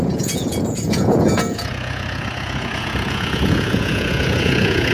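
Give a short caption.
Mahindra 575 DI tractor's four-cylinder diesel engine running steadily under load while pulling a tine cultivator through dry soil, with a few sharp knocks along the way.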